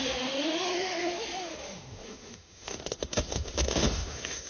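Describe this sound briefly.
A person's long, drawn-out wordless vocal sound.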